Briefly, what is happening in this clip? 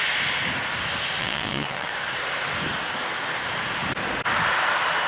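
Boeing 777-200ER turbofan engines at takeoff thrust: a loud, steady jet roar with a deep rumble.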